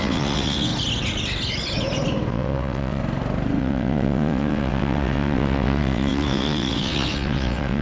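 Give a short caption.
Go-kart driven at speed around an indoor track, heard from the driver's seat: its motor runs steadily, the pitch rising and falling through the corners.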